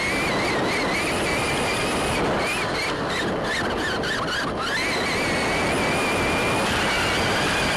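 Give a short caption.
Onboard sound of a modified-class short course RC truck racing on dirt: its brushless electric motor and gears whine, rising and falling with the throttle, over a loud, rough rush of wind and dirt on the truck-mounted microphone.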